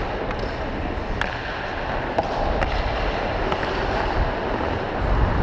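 Ice hockey skate blades scraping and carving on the ice, with several sharp clacks of sticks and puck scattered through.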